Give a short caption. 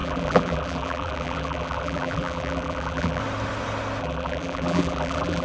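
Mack LEU front-loader garbage truck idling with a steady low hum.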